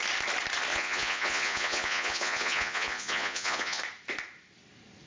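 A small audience applauding; the clapping dies away about four seconds in, with a last single clap.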